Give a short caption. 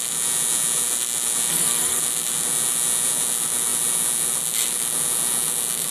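AC TIG welding arc on aluminium, a steady electric buzz as the torch runs along the seam.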